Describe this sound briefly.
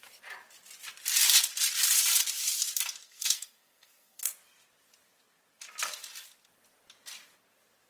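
Kitchen food-prep handling: bread slices and utensils clicking and clattering against a wire air-fryer basket, with crinkling baking paper and a spoon scattering shredded cheese.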